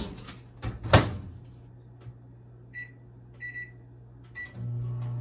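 Microwave oven being started: two clunks of the door, a few short keypad beeps, then the oven starts running with a steady low hum about four and a half seconds in.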